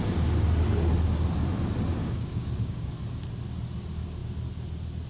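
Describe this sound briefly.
High-pressure water jets of a PDQ LaserWash 360 Plus touchless car wash spraying over the car, heard from inside the cabin as a hiss of water over a low rumble.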